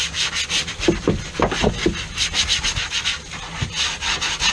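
Hard-bristle brush scrubbing wet vinyl boat upholstery in quick back-and-forth strokes, about four a second, with a few short squeaks between one and two seconds in.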